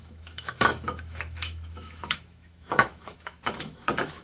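A string of sharp knocks and clatters as wooden molding planes are picked up and set down on a wooden workbench.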